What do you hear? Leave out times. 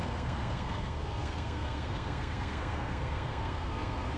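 Motor vehicle running on the move: a loud, steady rumble of engine and road noise with faint tones that rise and fall slightly.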